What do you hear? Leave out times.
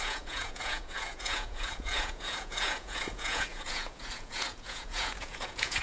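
Wooden-framed bow saw cutting through a mossy branch with quick, steady back-and-forth strokes.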